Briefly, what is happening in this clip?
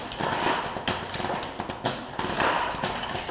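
Wooden ladder-making machine running: a continuous busy clatter of knocks and clicks as wooden rungs and metal parts work through it.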